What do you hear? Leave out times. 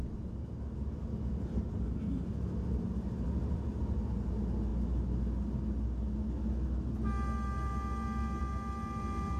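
Diesel light rail car's horn heard from inside the passenger cabin: two long blasts, a short one and a long one, the pattern of the grade-crossing signal, over the steady running of the diesel engine and the wheels on the rails.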